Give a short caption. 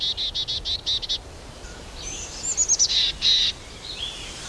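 Songbirds singing at dawn.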